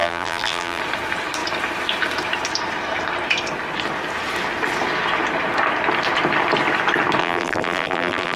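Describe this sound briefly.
Battered chicken pieces deep-frying in hot oil in a saucepan: a dense sizzle full of small crackles and pops, growing steadily louder as more pieces are dropped in.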